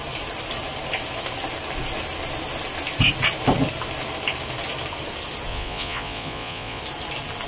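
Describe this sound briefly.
Sliced onions frying in oil in a non-stick wok, a steady high sizzle.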